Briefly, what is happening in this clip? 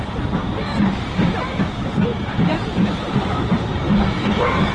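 Steam locomotive working, its exhaust beats coming in a regular rhythm over a steady steam hiss, growing steadily louder as it draws closer.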